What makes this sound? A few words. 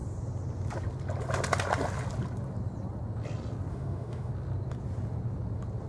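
lure splash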